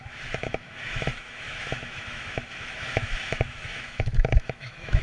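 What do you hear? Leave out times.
Rossignol alpine skis scraping and swishing over packed, chopped-up snow through moguls, with irregular sharp knocks and clatter as the skis hit the bumps.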